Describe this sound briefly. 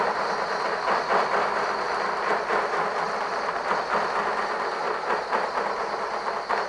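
Many hand-held frame drums beaten together in a fast, dense, continuous rhythm.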